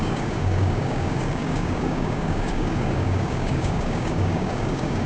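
Light scraping and faint ticking as a vegetable is peeled and cut by hand against a boti, the fixed curved floor blade, over a steady low hum.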